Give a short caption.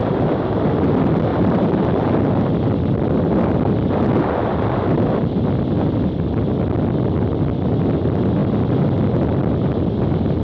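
Loud, steady wind buffeting on the microphone of an action camera on a motorcycle riding at road speed, swelling and easing a little from moment to moment.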